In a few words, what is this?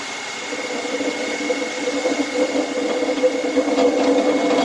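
training wheels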